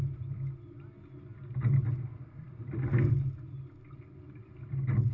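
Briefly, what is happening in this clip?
Quad sculling shell being rowed.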